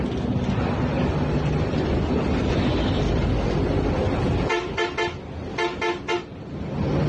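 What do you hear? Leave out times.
Steady engine and road noise inside a moving bus.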